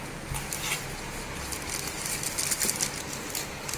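Soft crinkling of a clear plastic bag wrapped around a cardboard box as it is handled and turned over, in scattered short rustles.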